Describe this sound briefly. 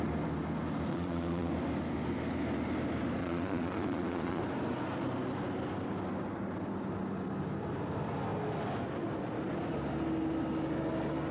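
Heavy diesel truck engines pulling up a steep climb, one truck after another: a steady engine drone that grows louder as the trucks approach.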